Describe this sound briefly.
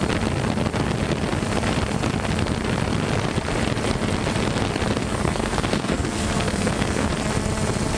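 3DR Solo quadcopter's motors and propellers humming, the pitch wavering slightly as it manoeuvres.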